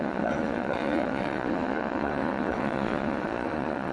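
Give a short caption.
Gothenburg tram running over the rails towards and past the microphone, a steady rumble with a motor whine.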